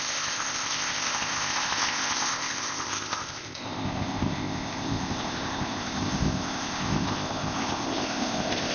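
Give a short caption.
A large box truck drives past on a slush-covered road, engine running and tyres hissing through the slush.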